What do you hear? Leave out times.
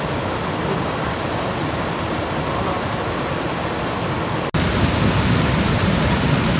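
Rushing mountain stream tumbling over rocks, a steady even rush of water.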